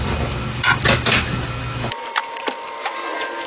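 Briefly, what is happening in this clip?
Kapton tape being picked and peeled off a heatbed with a small pick.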